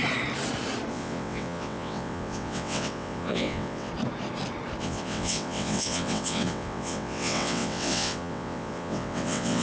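A metal blade slitting the tape seal of a cardboard box: faint scraping and rubbing broken by scattered sharp clicks and ticks.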